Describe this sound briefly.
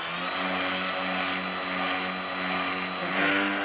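Twin propeller motors of a homemade foam RC cargo plane running steadily.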